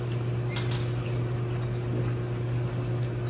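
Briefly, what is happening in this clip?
Chopsticks clicking and tapping against a plate of noodles: scattered light clinks, a few ringing briefly.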